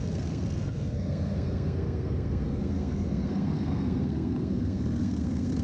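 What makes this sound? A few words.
motorcycle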